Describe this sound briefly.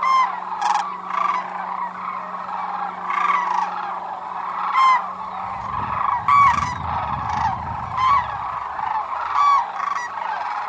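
A large flock of sandhill cranes calling: a continuous chorus of overlapping calls.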